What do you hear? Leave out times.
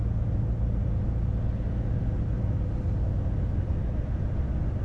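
Volvo FH truck's diesel engine and tyre-on-road noise heard from inside the cab while driving along at speed: a steady low drone.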